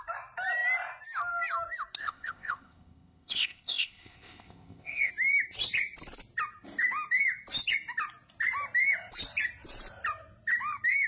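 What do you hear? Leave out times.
White-rumped shama (murai batu, Simeulue variety) singing loudly: varied phrases of rising and falling whistled notes and fast rattling runs, in bursts separated by short pauses.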